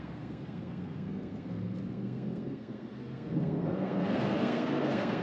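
A motor vehicle's engine drawing near and passing on a rain-wet street; it grows louder, and a tyre hiss swells about three and a half seconds in. A steady rain hiss sits underneath.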